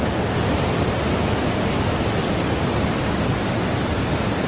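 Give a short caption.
Water pouring over the Gorge Dam's concrete spillway.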